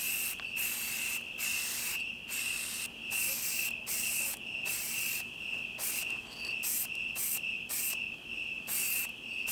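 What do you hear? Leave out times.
Crickets chirping in a steady, fast pulse.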